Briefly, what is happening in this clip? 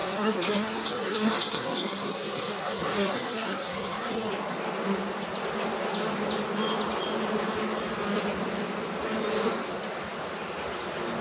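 Bees buzzing steadily over the flowers, with a continuous high-pitched insect trill above them and scattered faint clicks.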